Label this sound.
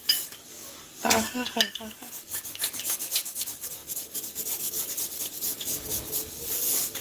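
dough rubbing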